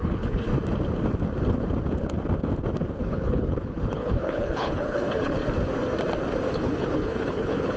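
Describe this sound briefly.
Strong wind buffeting the microphone on the deck of a sailboat in heavy seas, with waves rushing and breaking along the hull. It is a loud, steady rushing noise with no clear engine note.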